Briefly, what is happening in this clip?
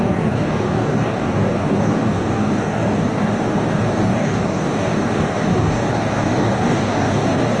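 Coupled E6 and E5 Shinkansen trainsets pulling out of the platform.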